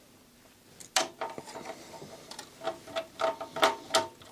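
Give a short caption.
Screwdriver turning a screw to fasten the CD drive mechanism down to the player's chassis.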